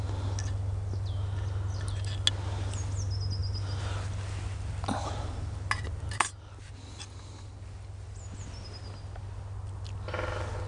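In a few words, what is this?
birds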